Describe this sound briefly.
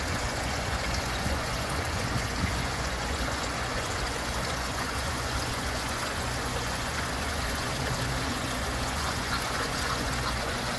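Water running steadily over a small rock cascade into a pond, with a steady low rumble underneath.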